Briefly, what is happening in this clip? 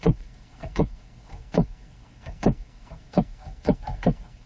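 A noise sample in the Battery 4 drum sampler, triggered about a dozen times at uneven intervals. Each hit is a short downward sweep as an LFO sweeps the lowpass filter's cutoff, retriggered so that every hit starts at the same point in the sweep.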